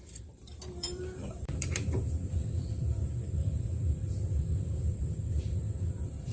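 Steady low rumble with a few light metallic clicks about one and a half seconds in, as a tool is worked on the motorcycle's flywheel nut while the flywheel is held with a bar.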